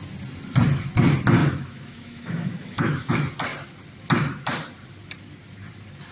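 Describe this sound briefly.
Hammer striking a chisel-like tool to knock off the excess material at the joints between table boards.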